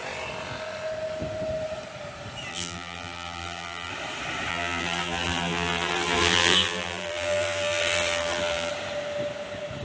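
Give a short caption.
Trucks and a small pickup truck passing close by on a highway, one after another, each engine and its tyres swelling and fading with the engine pitch dropping as it goes by.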